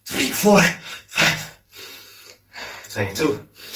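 A man gasping and breathing hard from the exertion of continuous burpees. There are loud, voiced, almost spoken breaths about half a second in, again at about one and a half seconds, and about three seconds in, with quieter breaths between them.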